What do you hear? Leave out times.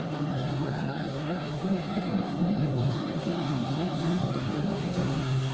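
Swaraj farm tractor diesel engines running steadily under load, hauling sand-laden trailers through shallow river water, with water splashing around the wheels.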